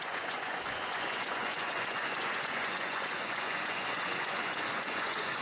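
Large crowd applauding steadily, thousands of hands clapping in a continuous wash, greeting a speaker who has just been introduced.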